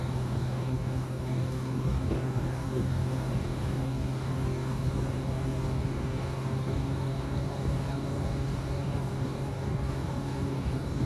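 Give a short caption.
2023 Kawasaki Mule Pro-FXT side-by-side's three-cylinder engine running steadily at highway speed, just under 50 mph, as a steady, unchanging drone.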